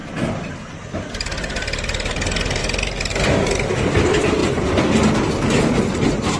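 Tractor engine running while it tows two trailers, growing louder as it approaches, with the empty trailers rattling and clattering over the rough track near the end.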